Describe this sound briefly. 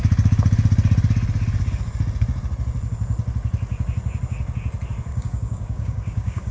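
Royal Enfield Himalayan's single-cylinder engine running hard as the bike is ridden off-road.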